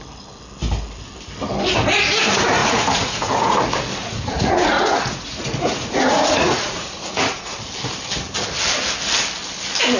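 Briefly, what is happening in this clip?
Shiba Inu puppies at play: a fabric play tunnel rustling and paws skittering on a hard floor, with puppy vocal sounds.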